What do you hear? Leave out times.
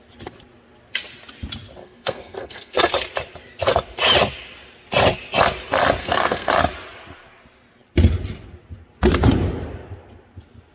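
Metal parts of a planter gauge wheel and its new gauge wheel arm being handled and fitted on a steel workbench.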